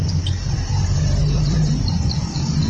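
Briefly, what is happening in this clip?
Outdoor ambience: a low steady rumble with faint, scattered high chirps of small creatures.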